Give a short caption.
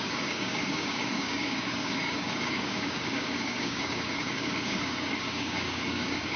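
Electric food processor switched on and running steadily with a whirring motor hum, chopping pitted dates and raw walnuts into a pie crust. The mix is not yet sticky and is being processed until it comes together in a ball.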